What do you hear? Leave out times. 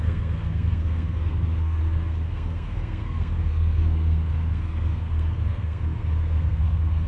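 An engine running steadily at low revs, a deep hum that swells and dips slightly.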